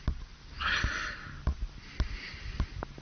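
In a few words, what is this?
breathing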